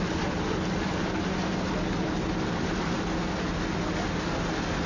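Ferry boat engine running with a steady low hum, and water churning loudly in the propeller wash at the dock slip.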